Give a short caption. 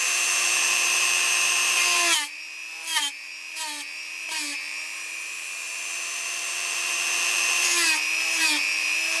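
Dremel Multi-Pro variable-speed rotary tool whining with a quarter-inch deburring bit, grinding down the metal ferrule in a plastic IF-transformer base.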